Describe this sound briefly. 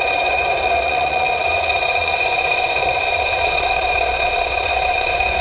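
Hapfo CNC woodturning lathe running while it turns a sapele blank: a steady machine hum made of several even tones over a low drone.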